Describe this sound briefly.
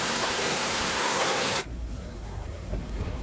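Storm sound on a film soundtrack: heavy rain with low rumbling thunder.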